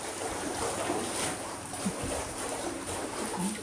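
Pool water splashing and churning as a Boston terrier paddles and a person kicks along on a bodyboard.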